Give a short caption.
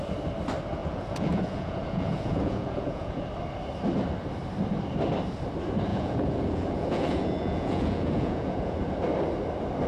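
Toyo Rapid 2000 series electric train running at speed, heard from inside the lead car: steady rolling noise and motor hum, with the wheels clicking over rail joints.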